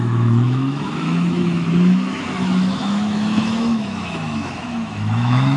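Lifted Nissan Patrol's engine revving hard over and over, its pitch climbing and dropping, as its oversized mud tyres spin and fling mud: the truck is bogged in deep mud and fighting for traction.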